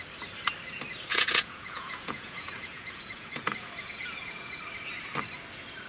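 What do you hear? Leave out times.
Camera shutter firing in short bursts of sharp clicks.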